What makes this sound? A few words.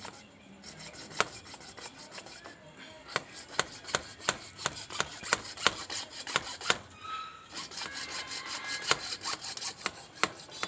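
pipe scraping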